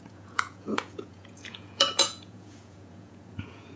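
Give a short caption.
Close eating sounds from spoonfuls out of a ceramic mug: a few short wet mouth smacks and chews, mixed with the metal spoon clinking against the mug.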